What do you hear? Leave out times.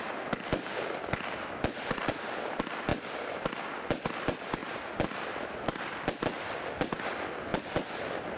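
Napoles 57-shot firework compound cake firing: many sharp bangs, one after another, over a dense continuous rushing noise.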